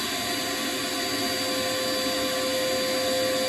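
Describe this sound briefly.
Wood lathe running with a steady motor hum as a wooden bowl is turned.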